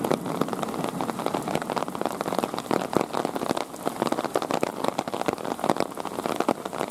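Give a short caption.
Steady rain pattering on the road and ground.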